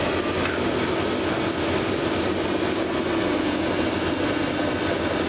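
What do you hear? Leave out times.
Diesel pump test bench driving a Siemens high-pressure common-rail diesel pump from a Range Rover 2.7 diesel under test at high rail pressure: a loud, steady mechanical drone with a constant hum. The pump has had its valves cleaned and been rebuilt, and the mechanic says it seems to be performing quite well.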